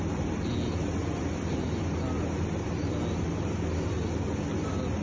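Steady low machine hum with an even rushing noise, unchanging throughout and with no stitching rhythm.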